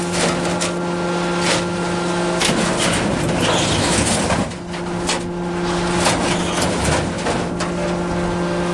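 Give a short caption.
Hydraulic excavator's diesel engine running steadily while its hydraulic scrap grapple digs into and lifts sheet-metal scrap, with repeated clanks and crashes of metal on metal.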